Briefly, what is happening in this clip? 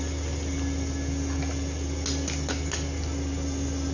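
Four quick sharp taps.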